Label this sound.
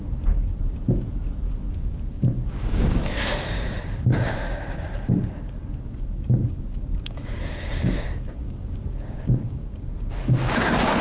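clock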